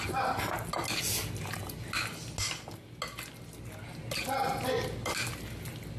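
Metal spoon stirring raw chicken pieces in a glass bowl, with irregular clinks and scrapes of the spoon against the glass.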